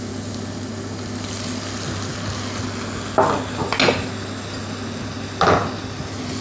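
Cornbread cubes fried in butter sizzling faintly in a frying pan as milk and string cheese are added, with three sharp knocks of utensils or containers in the middle.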